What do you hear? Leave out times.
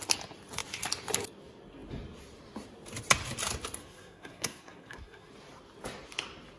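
Kitchen handling sounds: a run of clicks, knocks and rustles as things are picked up and set down.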